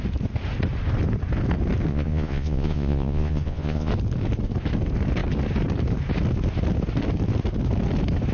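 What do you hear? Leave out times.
Heavy, continuous wind buffeting on a jockey's helmet-camera microphone at racing speed, with the thudding hoofbeats of the galloping racehorse on turf underneath.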